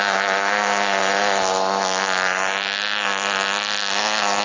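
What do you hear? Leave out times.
Cox .049 two-stroke glow engine of a 1973 Cox Ski-Doo model snowmobile running flat out, a steady high-pitched buzz.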